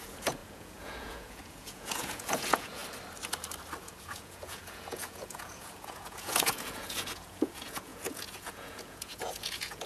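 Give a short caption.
Handling noises of a gloved hand working the ribbed accessory drive belt off the engine's pulleys: scattered rustles, scrapes and light knocks at an uneven pace.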